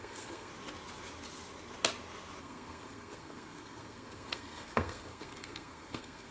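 A few sharp plastic clicks, the loudest about one and a half seconds in and again about four and a half seconds in, as the corner and edge clips of a Trident Cyclops rugged tablet case are unclicked, over faint steady room hiss.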